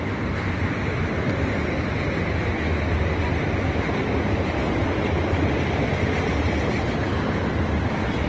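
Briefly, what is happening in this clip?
Steady city traffic noise: a continuous low rumble with no distinct events.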